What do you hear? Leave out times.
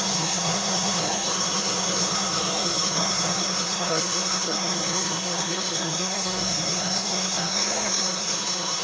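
DJI Phantom 3 Standard quadcopter's motors and propellers whining steadily in flight.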